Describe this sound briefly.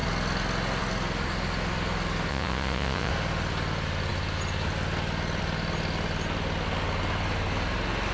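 Argo Aurora 8x8 950 amphibious ATV's engine running steadily under load, its pitch slowly rising and falling as the throttle changes.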